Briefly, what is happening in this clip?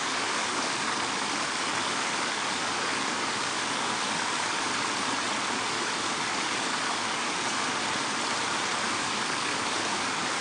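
Shallow, rocky mountain stream running over stones: a steady, even rush of water.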